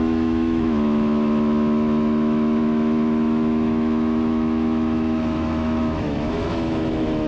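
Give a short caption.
Kawasaki Ninja 400 parallel-twin engine running at high revs on track.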